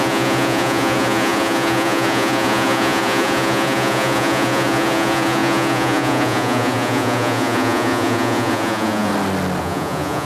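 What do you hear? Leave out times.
Airboat engine and propeller running at high throttle with a steady drone.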